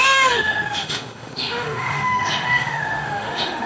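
Cat meowing: one short rising-and-falling meow at the start, then a long drawn-out call lasting about a second and a half in the middle.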